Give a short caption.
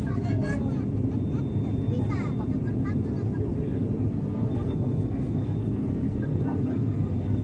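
Steady, loud cabin drone of a turboprop airliner in flight, the engines' low hum dominating, with faint voices rising above it a few times.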